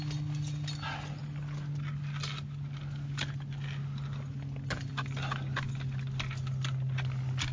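Ice tool picks and crampon points striking ice and rock in sharp, irregular knocks, with climbing gear clinking, over a steady low hum.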